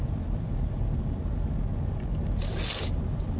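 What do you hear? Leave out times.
Road and engine noise heard inside a moving car's cabin: a steady low rumble.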